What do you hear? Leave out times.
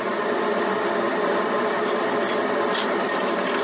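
A metal spoon stirring the ghee-and-cumin tadka in a steel pressure cooker, scraping and tapping against the pot in scattered clicks.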